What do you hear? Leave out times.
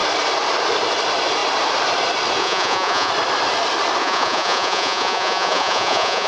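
Passenger train coaches rolling past on the track close by, a steady rushing rumble of wheels on rails.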